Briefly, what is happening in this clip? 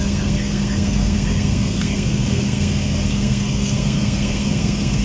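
Steady outdoor background with a constant low hum and faint even noise; no distinct event stands out.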